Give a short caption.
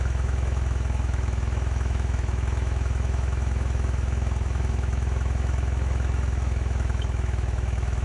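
ATV engine idling steadily, a loud, even hum that holds the same pitch throughout with no revving.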